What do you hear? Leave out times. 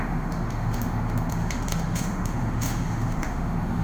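Foil and paper chocolate candy wrappers crinkling in a child's fingers as the candies are unwrapped: irregular light crackles over a steady low hum.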